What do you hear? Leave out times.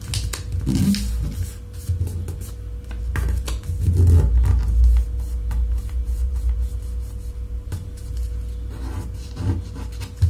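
Origami paper being folded and creased by hand against a stone tabletop: scattered soft rustles, scrapes and rubs as fingers press and crease the folds.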